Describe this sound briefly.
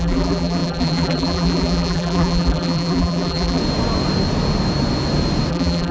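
Singapore MRT train standing at a platform with its doors open: a steady hum from the stationary train's equipment, with a thin, steady high-pitched whine over it.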